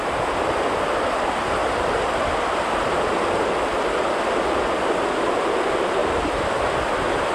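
River rapids rushing over rocks: steady white-water noise with no change throughout.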